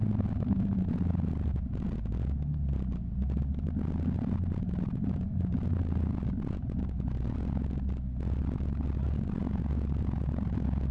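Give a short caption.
Engine of an open-top 4x4 running at low speed while it drives over dirt, a steady low drone that shifts a little in pitch.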